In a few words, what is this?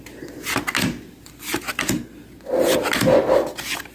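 trading cards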